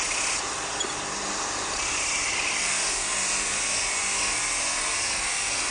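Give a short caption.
Robert Sorby Pro Edge belt grinder running with a steady motor hum, while a forged-steel chisel is pressed end-on to the belt in several bouts of louder, hissing grinding as its off-square end is ground flat at 90 degrees.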